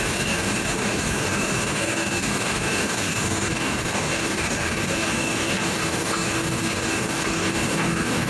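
Four-colour sheet-fed offset printing press running at speed, a dense steady mechanical noise. From about halfway, a regular clicking about twice a second and a steady low hum join it.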